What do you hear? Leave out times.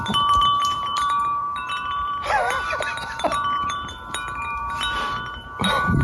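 Clear, bell-like ringing tones, several notes sounding at different moments and overlapping as they die away.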